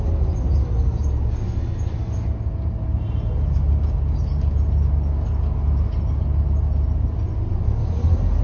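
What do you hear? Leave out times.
Scania N94UB single-deck bus heard from inside the passenger saloon: its nine-litre five-cylinder diesel and drivetrain run under way with a steady low rumble. A transmission whine rises in pitch several times as the bus pulls away and accelerates.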